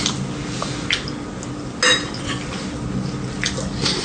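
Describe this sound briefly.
Plastic baby spoon clinking against a stainless steel bowl a few times.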